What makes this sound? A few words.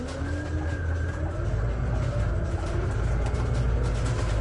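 bus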